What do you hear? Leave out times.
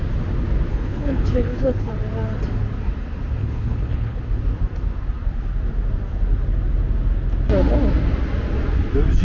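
City street traffic with a strong, steady low rumble.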